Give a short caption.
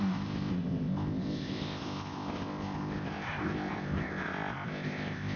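Several motocross bike engines revving up and down around a dirt track, the pitch rising and falling as riders throttle through the turns.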